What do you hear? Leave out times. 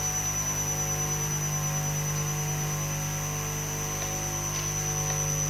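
Steady electrical mains hum with a thin, steady high-pitched whine above it; no room sound comes through.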